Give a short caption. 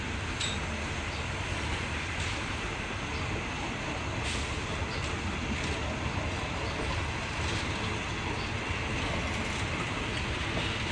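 Train on the move in a station yard: a steady rumble and hiss, with a few scattered clicks from the wheels and track.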